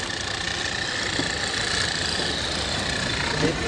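A vehicle engine running steadily at idle under a steady hiss.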